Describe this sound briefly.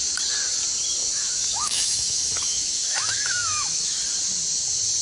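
Steady high-pitched drone of insects by a wooded stream.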